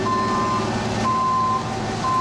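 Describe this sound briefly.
Diesel engines of an asphalt paver and a road roller running.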